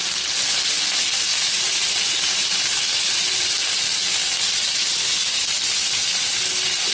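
Chopped tomato, onion and ginger-garlic paste sizzling steadily in hot oil in a steel kadai.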